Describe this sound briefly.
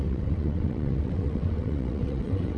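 SNCB AM08 Desiro electric multiple unit rolling past along the platform: a steady low rumble of wheels and running gear on the track.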